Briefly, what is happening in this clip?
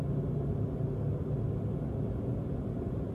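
Steady cabin drone of a small turboprop plane in cruise.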